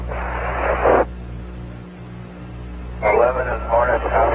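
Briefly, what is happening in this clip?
Voices exchanging messages over a narrow-band radio link in Apollo 11 recovery communications, with a steady low hum underneath.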